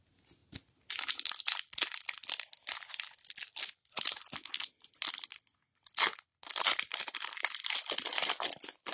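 Foil wrapper of a Pokémon trading card booster pack crinkling and tearing as it is pulled open by hand, in irregular bursts that start about a second in, with a short pause midway.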